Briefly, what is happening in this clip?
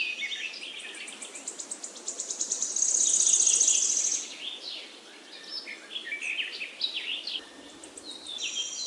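Birdsong.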